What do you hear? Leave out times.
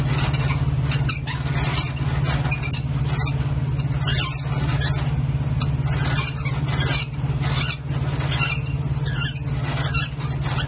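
Semi-trailer landing gear being hand-cranked, giving irregular short squeaks and scrapes, over the steady low hum of an idling truck engine.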